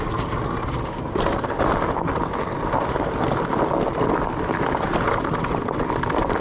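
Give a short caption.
E-bike tyres rolling along a trail.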